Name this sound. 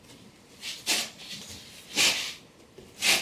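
trowel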